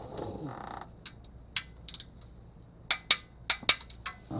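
Hand tools working the transmission pan bolts: a creak, then a scattering of sharp, irregularly spaced metallic clicks like a ratchet or wrench, with a louder knock near the end.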